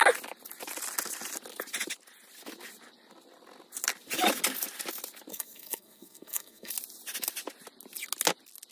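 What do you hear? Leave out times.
Craft materials being handled on a workbench.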